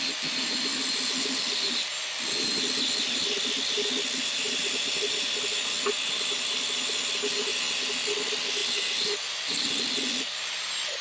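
Angle grinder cleaning the edge of a 3/8-inch steel test plate clamped in a vise: a steady, loud grinding of abrasive on steel, with short dips as the load changes. The grinder then spins down with a falling whine near the end.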